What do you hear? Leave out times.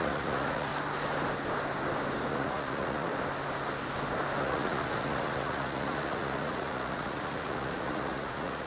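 Seawind seaplane in flight, heard from an onboard camera.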